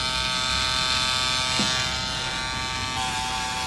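Permanent-makeup tattoo pen buzzing steadily as it works on an old grey eyebrow tattoo to remove it; its pitch drops slightly about three seconds in.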